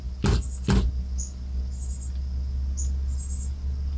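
Fuel pump assembly tapped against a flat surface three times, about two taps a second, to seat its filter sock; the taps stop about a second in. Crickets chirp over a steady low hum through the rest.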